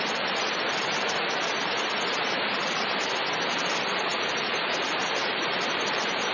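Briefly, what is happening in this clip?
Small stepped waterfall cascading over rock ledges into a pool: a steady, unbroken rush of falling water.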